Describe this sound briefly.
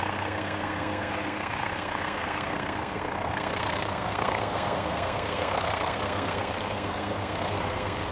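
MQ-8B Fire Scout unmanned helicopter's turboshaft engine and main rotor running steadily, with a steady hum of several tones.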